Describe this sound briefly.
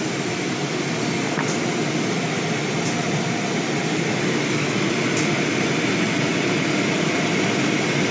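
Rotating cloth brushes of an automatic car wash scrubbing against the car's wet window, heard from inside the car: a steady rushing noise that slowly grows louder, with a few sharp clicks.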